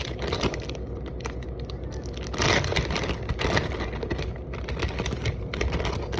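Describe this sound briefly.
Plastic sliced-cheese packet crinkling and rustling as it is handled and a slice is pulled out.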